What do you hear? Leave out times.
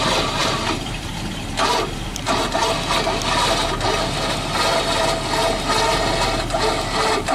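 Tow truck's front winch reeling in its cable under load, hauling a stuck pickup up a rocky slope. It runs in spells that stop and start several times, a steady whine over a grinding hiss.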